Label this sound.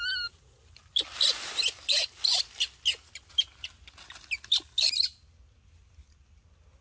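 monkey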